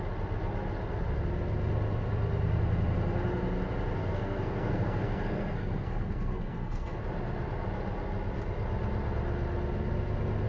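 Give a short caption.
Diesel engine of a 2002 Mitsubishi Fuso Aero Bus coach with a manual gearbox, heard from inside the cabin, pulling steadily with rising engine pitch.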